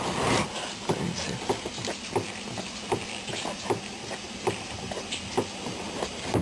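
Rubber primer bulb on an outboard's fuel line squeezed by hand again and again, a short sharp sound roughly every half second to second, pumping fuel from the portable tank up to the engine before a start.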